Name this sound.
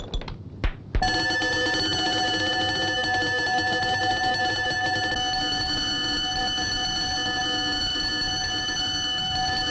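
alarm bell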